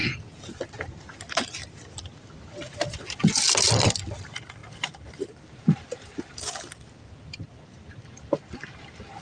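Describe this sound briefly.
Scattered light clicks and knocks from handling a fishing hand line in a small wooden boat.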